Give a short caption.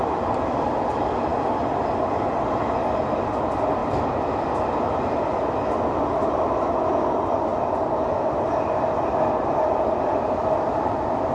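London Underground 2009 Tube Stock train running through a tunnel, heard from inside the carriage.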